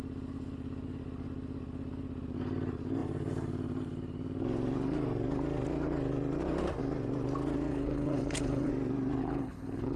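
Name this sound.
motorcycle engine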